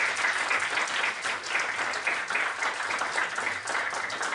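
An audience applauding, many hands clapping at once.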